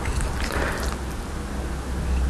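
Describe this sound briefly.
Wooden chopsticks picking through stir-fried kimchi and laying it on tofu: scattered light clicks of the chopsticks on the plate and soft wet squishes of the kimchi, over a faint low room hum.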